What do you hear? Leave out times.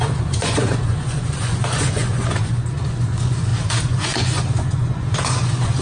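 White foam packing being handled: a foam block slid out of a cabinet and a foam insert pried open with a pointed tool, giving scrapes and a few sharp clicks.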